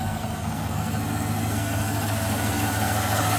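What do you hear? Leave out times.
Old Chevy Nova's engine idling steadily, described as running really good and so quiet, on its first run after sitting for years, fed from a boat fuel tank.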